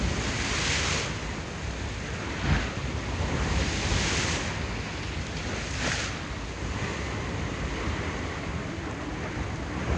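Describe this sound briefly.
Ocean waves washing and surging, with wind.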